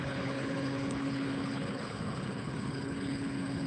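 A steady low engine hum. Its lowest drone drops away about two seconds in while a slightly higher drone carries on.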